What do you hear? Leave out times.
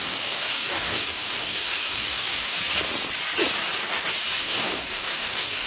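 Compressed-air blow gun blasting dust out of a clogged tractor air filter element.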